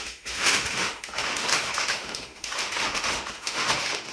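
Black plastic wrapper around a laser toner cartridge crinkling and rustling in irregular crackles as it is pulled open by hand.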